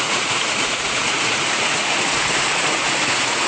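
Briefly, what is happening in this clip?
Stream water rushing and splashing over rocks in a small cascade, a steady, even rushing noise.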